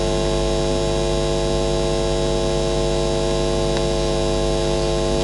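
Steady electrical mains hum, a low even buzz that holds unchanged, with no other sound.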